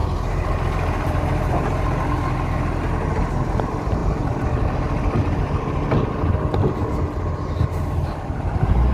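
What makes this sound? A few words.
garbage truck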